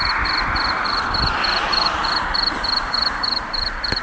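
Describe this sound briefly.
Crickets chirping.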